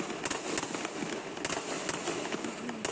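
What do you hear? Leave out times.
A fireworks display going off nonstop.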